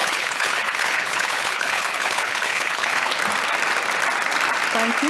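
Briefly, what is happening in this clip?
Members of a parliament chamber applauding.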